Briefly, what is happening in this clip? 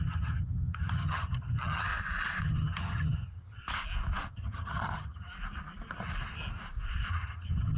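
Dirt bike engine running over rocks.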